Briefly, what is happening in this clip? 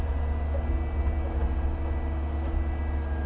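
Mini excavator's diesel engine running steadily as it digs a drain trench, with a whine from the hydraulics that shifts in pitch now and then as the arm works.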